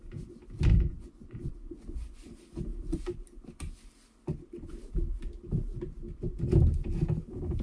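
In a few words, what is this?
metal tool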